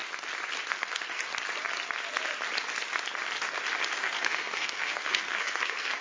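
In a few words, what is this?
applause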